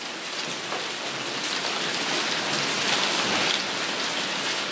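Rain falling steadily, an even hiss of drops.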